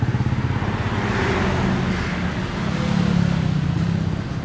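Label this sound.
motor vehicle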